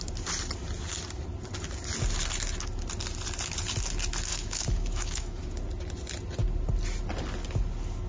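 Foil wrappers of a stack of sealed Topps Chrome Update trading-card packs crinkling and rustling as the packs are shuffled by hand, in a quick run of small crackles.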